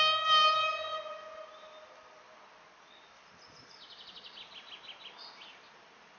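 Electric locomotive's air horn giving one blast, the Polish RP1 'Attention' warning signal from an approaching EP07, starting suddenly and fading away over a second or two. A little later a songbird sings a short descending trill that ends in a flourish.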